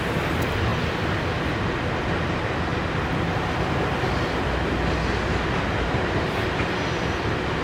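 Long freight train of open-top hopper cars rolling along the track, a steady, unbroken rumble of steel wheels on rail.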